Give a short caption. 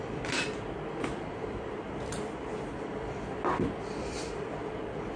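Hand tools (screwdriver, needle-nose pliers) being set down one by one on paper over a wooden table: about four light knocks, one of them a quick double, over a faint steady hum.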